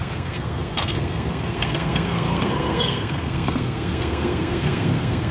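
Steady low rumble of motorbike engines and street traffic, with a few light clicks, about one to three seconds in, from plastic containers being handled.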